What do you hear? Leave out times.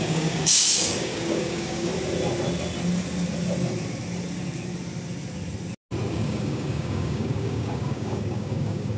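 Heavy truck engine running with a steady low rumble as the truck moves slowly.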